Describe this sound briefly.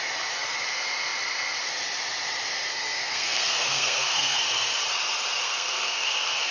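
1800 W ionic hair dryer with an AC motor and a diffuser fitted, running steadily: a rush of air with a motor whine on top.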